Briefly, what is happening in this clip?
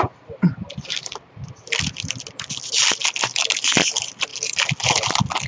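A few light taps of a card stack set down.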